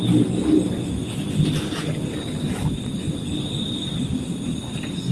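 Crickets trilling steadily and faintly, a thin high note, over a low rumble of background noise.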